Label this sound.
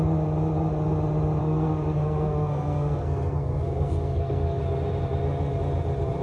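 race car engine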